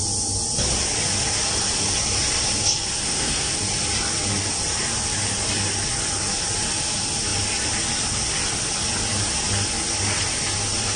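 Running water spraying onto a perforated metal instrument tray of surgical plates in a stainless steel sink, rinsing them. The water comes on about half a second in and then runs steadily.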